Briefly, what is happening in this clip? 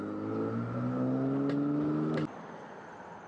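Chorus of periodical (17-year) cicadas as a steady, loud drone over the rumble and knocks of nearby vehicles.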